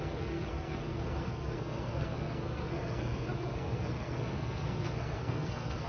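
Steady low hum and hiss of a large indoor shopping-mall atrium, with machinery and ventilation rumble and a faint steady tone.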